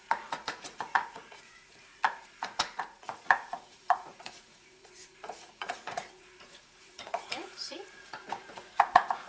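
Wooden spoon stirring and scraping crumbled sausage and flour around a nonstick skillet in irregular strokes, with a few sharper knocks against the pan, the biggest near the end. A light sizzle comes from the pan over the gas flame as the flour is worked into the meat for a gravy roux.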